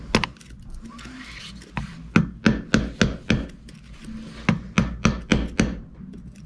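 Hammer blows on the front sprocket of a Yamaha YZ250 engine: two strikes, then two quick runs of six or seven blows, about three a second, with short pauses between.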